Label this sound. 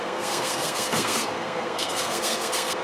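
handling noise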